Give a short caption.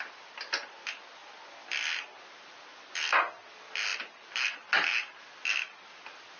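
Irregular clicks, knocks and short plastic rattles as the plastic covers at the back of a Mercedes CLK 350 engine bay are handled and unclipped to reach the battery.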